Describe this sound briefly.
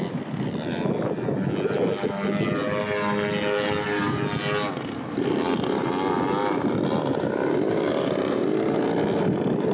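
Engine and propeller of an Extra 300 LX radio-controlled aerobatic plane running continuously, the pitch rising and falling as the throttle changes through the manoeuvres.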